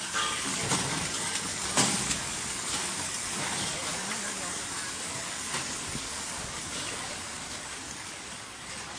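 Hot oil sizzling steadily in an industrial continuous mesh-belt fryer as sweet potato strips fry, with scattered sharp pops.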